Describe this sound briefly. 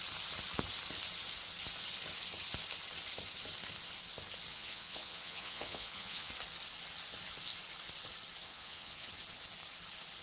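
Ginger garlic paste sizzling in hot oil in a pan as a spatula stirs it.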